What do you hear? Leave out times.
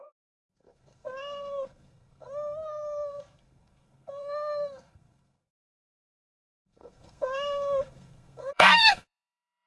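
A series of pitched animal calls, one at a time.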